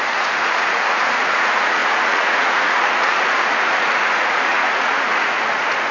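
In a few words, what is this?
audience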